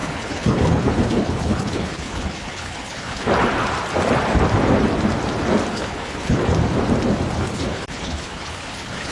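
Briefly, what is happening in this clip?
Heavy rain pouring steadily, with low thunder rumbling underneath.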